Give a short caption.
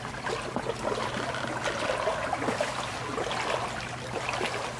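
Small lake water trickling and lapping at a gravel shore, with plastic-bag crinkling as a bag of boilies is handled.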